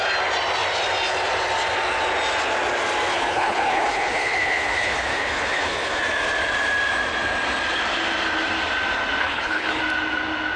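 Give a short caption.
Turbofan engines of a twin-engine widebody cargo jet landing and rolling out on the runway.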